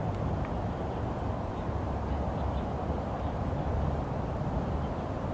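Steady, even low rumble of outdoor background noise, with no distinct sound standing out.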